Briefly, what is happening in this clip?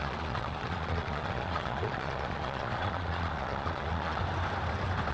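Narrow-gauge steam train of the 15-inch-gauge Ravenglass & Eskdale Railway running past, a steady rumble of locomotive and coaches on the rails with scattered clicks.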